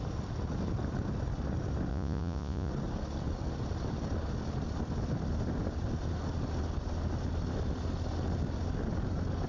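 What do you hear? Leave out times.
A motor vehicle driving steadily at speed: a low engine hum under heavy wind rush buffeting the microphone.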